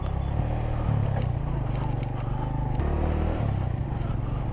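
Motorcycle engine running at low speed, its note shifting a little about one and three seconds in.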